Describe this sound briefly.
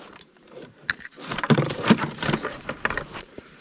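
Clicks, knocks and rustling as ice-fishing gear, a hand ice auger among it, is handled and lifted off the snow.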